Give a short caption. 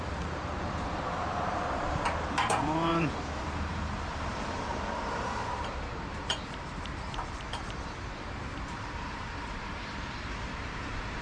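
Motorcycle on the move heard from the bike: a steady rumble of engine and wind.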